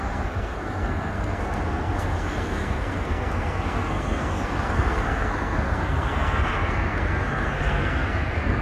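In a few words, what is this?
traffic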